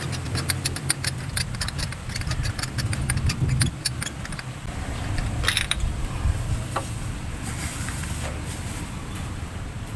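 Quick metallic clicking and rattling of a spark plug socket and extension being worked by hand in a car's engine bay, thickest in the first half, over a steady low hum.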